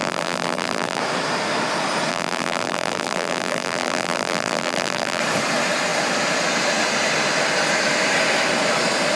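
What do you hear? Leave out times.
Steady roar of idling machinery with a faint high whine gliding slowly upward, typical of a helicopter's turbine running, mixed with the engines of heavy vehicles.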